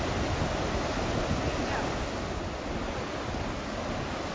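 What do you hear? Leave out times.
Baltic Sea surf washing on a wide sandy beach in a steady rush, with wind buffeting the microphone as an uneven low rumble.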